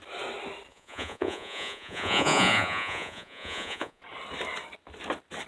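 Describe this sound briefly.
Heavy breathing and panting going on through the stretch.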